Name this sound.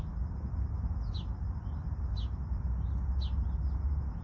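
bird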